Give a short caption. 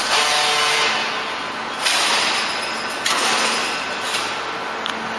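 Slit-coil packing line machinery running.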